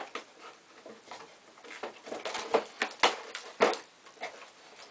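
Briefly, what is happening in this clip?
Hands rummaging in a small cardboard box: irregular taps, scrapes and rustles of cardboard and packing.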